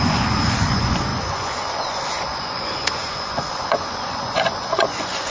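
A few sharp clicks from a metal tool tapping and working at a screw in a wooden beehive lid, starting about two and a half seconds in, over a steady high insect trill.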